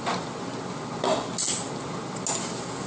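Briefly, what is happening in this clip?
Tableware at a meal: a drinking glass set down and dishes handled, giving five or so separate sharp clinks and knocks.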